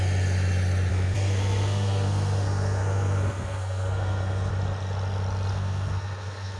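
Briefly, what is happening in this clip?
Farmall 756 tractor engine running steadily while the tractor works snow with its blade.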